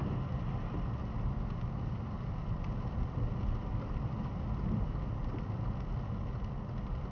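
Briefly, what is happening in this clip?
Car driving on a wet road, heard from inside the cabin: a steady low rumble of tyres and engine, with a few faint scattered clicks.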